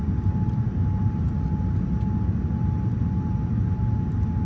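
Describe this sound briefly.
Steady low roar of a Boeing 787 Dreamliner's jet engines and rushing air, with a thin steady whine above it.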